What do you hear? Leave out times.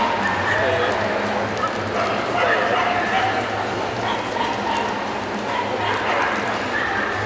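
Dogs barking and yipping here and there over steady crowd chatter, a continuous busy din.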